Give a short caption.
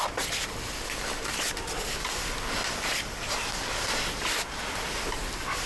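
Hands kneading and pressing dough on a round metal tray, making irregular soft rustles, slaps and light scrapes.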